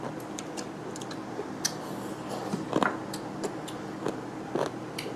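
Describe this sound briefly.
Chewing and biting of spicy green papaya salad, with scattered sharp clicks of chopsticks against plates at irregular intervals.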